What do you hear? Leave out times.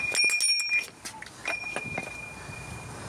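A hammer tapping an oil filter socket to drive the inner axle-tube seal into a Dana 60 front axle.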